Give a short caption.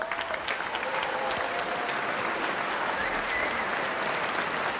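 Audience applauding in a room.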